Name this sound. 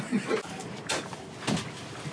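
voice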